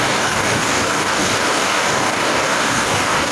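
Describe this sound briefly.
Rain falling steadily onto the surface of a wide river: an even, unbroken hiss.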